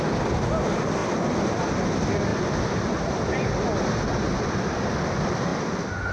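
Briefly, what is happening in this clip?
Whitewater rapids rushing and churning around a river raft, a dense steady roar of water with wind buffeting the camera microphone.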